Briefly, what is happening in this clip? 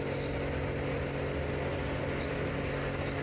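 Tanker freight train hauled by an LDE2100 (060-DA) diesel-electric locomotive moving slowly away, a steady engine hum, with cars driving over the level crossing.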